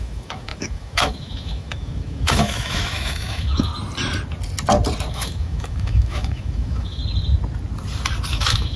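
Water drops falling from the trees onto a wet nylon tent fly, a few sharp irregular taps, four of them louder, over a faint outdoor hush. A brief faint high tone sounds near the end.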